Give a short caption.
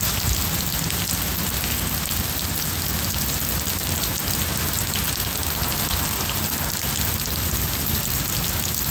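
Steady rain falling on wet paving and garden plants: an even hiss full of small, close drop ticks that keeps going without a break.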